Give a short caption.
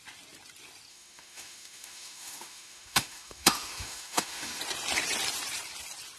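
Rustling of corn leaves and tall grass as the plants are handled and pushed through, with scattered sharp snaps of plant stalks breaking.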